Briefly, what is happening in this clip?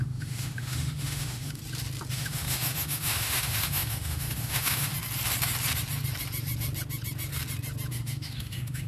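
Lesser coucal chicks squealing in their grass nest.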